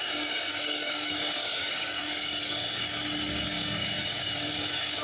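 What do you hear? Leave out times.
CNC router spindle whining steadily while its carving bit cuts a relief pattern into a wooden door panel.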